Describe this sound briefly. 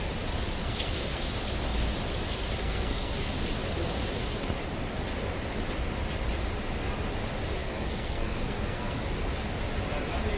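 Steady hiss of heavy rain falling.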